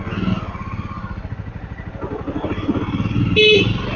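Jawa Perak's single-cylinder engine running faintly at low speed as the bike rolls along in first gear. A short horn beep near the end is the loudest sound.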